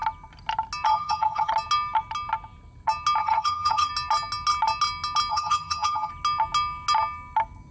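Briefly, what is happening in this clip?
A bell hung on a water buffalo's neck, clanking irregularly as the animal moves its head. The strokes come in quick runs with short pauses, each ringing briefly on a bright metallic tone.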